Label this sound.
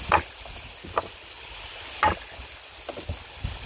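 vegetable peeler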